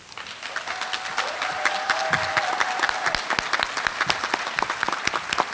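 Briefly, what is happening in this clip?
Audience applauding.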